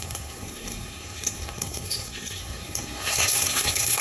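A few light clinks of a metal spoon in a steel bowl of beaten egg, then, about three seconds in, hot oil sizzling as egg-coated potato bergedel patties fry in a wok, growing louder.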